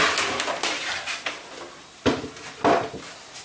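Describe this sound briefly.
Plywood table-saw top being slid and turned over on sawhorses.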